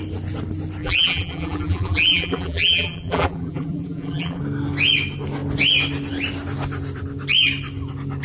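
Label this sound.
animal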